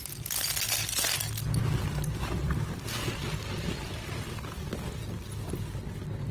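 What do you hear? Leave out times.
Dry, brittle flakes of roasted multani mitti (Fuller's earth clay) scooped by hand and dropped back onto the heap.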